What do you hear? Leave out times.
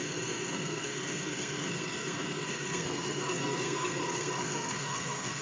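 Steady, dense droning noise from a microcassette recorder's tape playback fed through a delay pedal, the repeats piling into a continuous wash.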